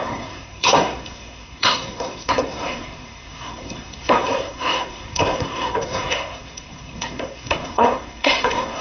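Wooden spoon stirring chunks of raw potato, celery and onion in melted butter in a pot, knocking and scraping against the pot at irregular intervals.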